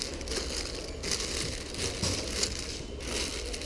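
Clear cellophane flower sleeves crinkling in repeated bursts as wrapped bunches of flowers are handled, over a steady low rumble.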